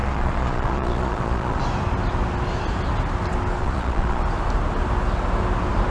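Steady outdoor street ambience: a low, even hum of road traffic, with a few faint bird chirps about one and a half to two and a half seconds in.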